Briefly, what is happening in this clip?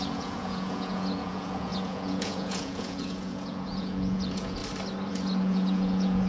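Walk-behind lawn mower running steadily as it cuts grass.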